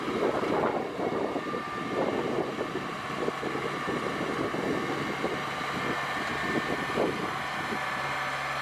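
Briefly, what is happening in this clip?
Kubota crawler rice combine harvester's diesel engine and machinery running steadily.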